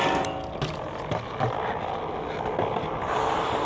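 BMX bike: a hard hit that rings briefly about a quarter second in, then wheels rolling on pavement with a run of sharp knocks and clatters.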